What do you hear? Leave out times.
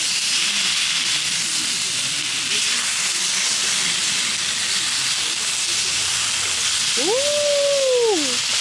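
Pork belly strips sizzling steadily in a grill pan over a wood fire.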